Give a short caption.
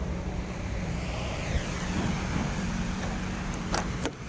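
Car engine idling with a steady low hum, with a few sharp clicks.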